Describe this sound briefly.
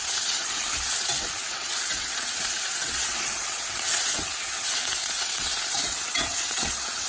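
Onions, green chillies and fresh coriander and mint sizzling in a pot while a spatula stirs them, with scattered scrapes and knocks of the spatula against the pot.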